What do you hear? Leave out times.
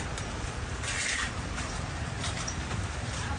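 Knife work on a durian: about seven short, sharp scraping cracks spread out over a steady low hum of traffic and market background.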